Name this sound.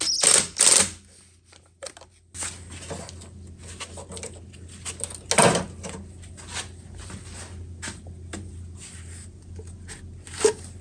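ratchet wrench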